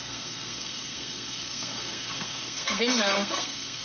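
A metal utensil scraping and scooping roasted potato pieces on a hot, foil-lined sheet pan, over a steady sizzling hiss, with a few light clicks. About three seconds in comes a short voiced sound from the cook, rising then falling in pitch.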